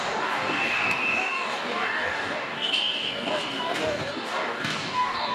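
Echoing indoor volleyball hall: many voices talking and calling out at once, with sharp thuds of volleyballs being hit and bounced. Two short, steady high-pitched tones sound about a half and two and a half seconds in.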